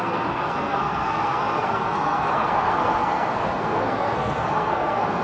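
Model train running along the track of a model railway layout: a steady rumbling whir, slightly louder about halfway through as it passes.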